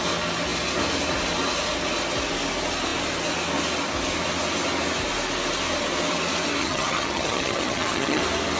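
Black Cat cold pyro fountain spraying a column of sparks with a steady, even hiss.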